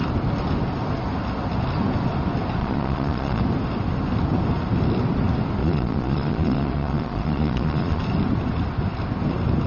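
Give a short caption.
Steady wind and road rumble from a bicycle riding along a paved path, picked up by a handlebar-mounted GoPro Hero 2.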